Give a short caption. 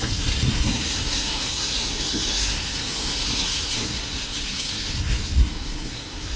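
Steam locomotive hissing steadily.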